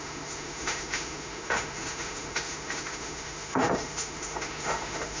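French bulldog begging with a few short nasal whimpers and snorts, the loudest and sharpest about three and a half seconds in.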